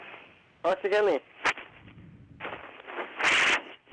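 Telephone handling noise: a sharp click, then a loud burst of rough rustling noise near the end, as a handset is passed and fumbled.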